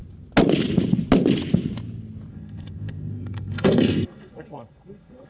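Bolt-action sniper rifles firing on a range: three loud sharp shots about a half, one and a half and four seconds in, with fainter shots between them from other rifles on the line.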